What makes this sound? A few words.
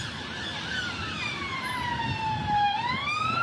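police siren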